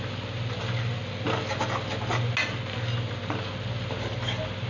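Steel spoon stirring and scraping green chillies in a thick besan-and-curd masala in a steel kadai, over a steady sizzle as the last of the curd's moisture cooks off. Several clinks of the spoon against the pan come in a cluster, the sharpest about two and a half seconds in.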